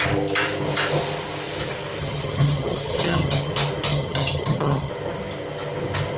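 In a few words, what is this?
sink tap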